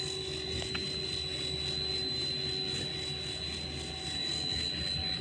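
Snack pellet processing line machinery running, with a sheet of dough passing through its forming rollers and cutters: a steady mechanical drone with a constant high-pitched whine over it.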